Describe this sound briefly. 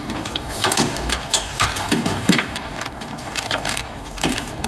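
Scattered light metallic clicks and taps of hand tools and sockets knocking against bolts and brackets in a car's engine bay.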